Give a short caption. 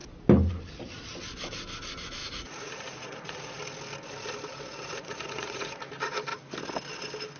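Green Scotch-Brite abrasive pad rubbed by hand over the bare metal of a manual press with metal cleaner, a steady scrubbing that later breaks into short back-and-forth strokes.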